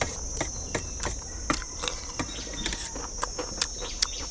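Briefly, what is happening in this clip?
Metal spoons clicking and scraping against metal trays in quick, irregular taps as rice is scooped up, over a steady high insect trill.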